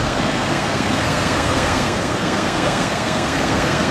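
Large waterfall in full flow: water let out through the dam gates pours as white water down a steep rocky riverbed. The rush is steady and even throughout.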